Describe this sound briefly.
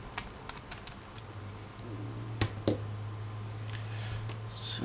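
Scattered small clicks and taps of a screwdriver working the screws that hold a laptop's battery into its chassis.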